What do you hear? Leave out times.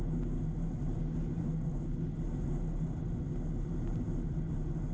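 Snowmobile engine and track running along a groomed trail.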